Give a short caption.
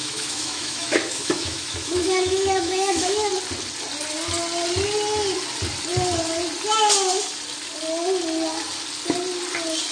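Diced potatoes and onions frying in oil in an aluminium kadhai, stirred with a spatula that now and then clicks against the pan. A high-pitched child's voice talks on and off over the frying.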